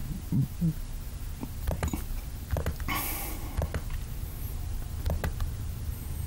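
Computer mouse clicking about a dozen times, mostly in quick pairs.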